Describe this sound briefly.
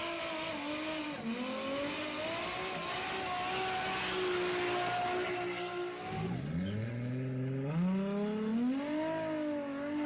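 Toyota 1JZ turbocharged straight-six engine revved hard and held wavering at high revs with tyres screeching in a burnout.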